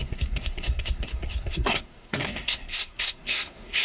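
An eraser block rubbed over watercolour paper, lifting off dried masking fluid. Quick, even rubbing for about two seconds, a brief pause, then slower separate strokes about three a second.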